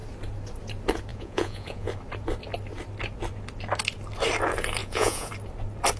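Close-miked eating sounds of biting into and chewing sauce-glazed braised meat: a run of wet mouth clicks and smacks, with a denser burst of wet mouth noise about four seconds in. A steady low hum runs underneath.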